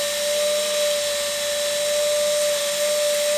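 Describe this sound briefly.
A few light clicks and taps.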